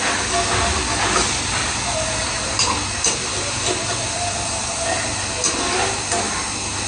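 Chegodilu rings frying in hot oil in a kadai, a steady sizzle, with four sharp clicks of the wire spider strainer knocking against the pan as the rings are stirred and scooped.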